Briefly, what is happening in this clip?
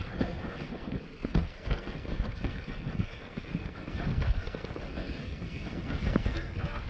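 Mountain bike rolling fast down a dirt trail: tyres running over dirt and leaves, the bike rattling and knocking over bumps.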